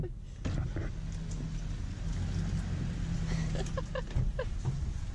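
Car engine hum and wet road noise heard from inside the cabin as the car pulls away, with a steady hiss of rain and spray.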